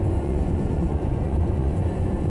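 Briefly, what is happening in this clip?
Steady low rumble of tyre, road and engine noise inside a Toyota Corolla's cabin, cruising along a wintry motorway.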